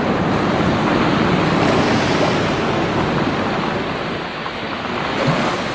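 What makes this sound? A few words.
ocean waves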